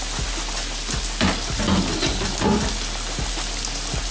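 Diced bacon, onion and minced garlic frying in a stainless steel skillet, with a steady sizzle and a few sharper crackles about halfway through.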